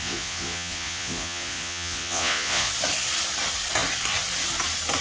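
Capsicum and onion sizzling in hot oil in a wok. From about two seconds in, the sizzle grows louder and a steel spoon scrapes and clicks against the pan as the vegetables are stirred.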